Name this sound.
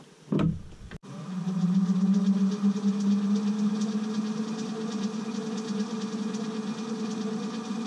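electric motor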